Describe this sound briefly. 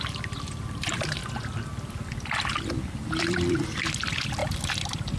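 Hands sloshing and splashing through shallow muddy water while groping along the bottom for fish, in a run of irregular wet splashes.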